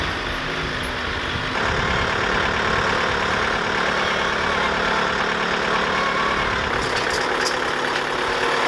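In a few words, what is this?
tractor engine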